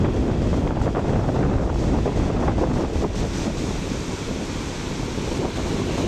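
Ocean surf breaking and washing over a rocky shore, with wind buffeting the microphone.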